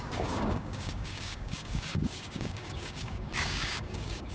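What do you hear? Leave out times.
A long wool-style wheel brush scrubbing a wet alloy wheel, its bristles rubbing in quick, irregular strokes between the spokes and around the brake caliper.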